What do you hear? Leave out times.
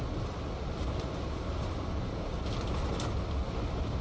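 Inside a Volvo B5TL double-decker bus on the move: a steady low engine and road rumble, with a few faint rattles now and then.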